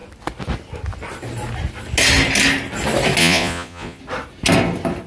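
An animal calling in several short loud bursts, the longest about two seconds in.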